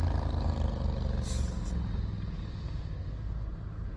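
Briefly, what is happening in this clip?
Yamaha Ténéré 700's parallel-twin engine, fitted with an Akrapovic exhaust, running under way.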